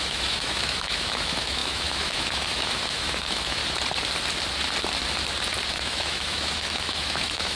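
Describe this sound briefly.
Water drops falling on leaf litter in a foggy forest: scattered, irregular ticks over a steady hiss.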